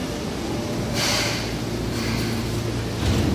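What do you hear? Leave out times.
Seibu 2000 series electric commuter train: a steady low hum.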